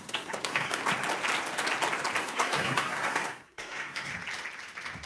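Audience applauding after a talk. The clapping is fullest for the first three and a half seconds, breaks off abruptly, then carries on more quietly and dies away.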